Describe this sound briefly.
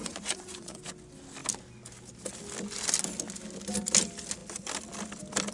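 Split bamboo strips clicking and clattering against each other as they are handled, a rapid irregular series of sharp taps and knocks.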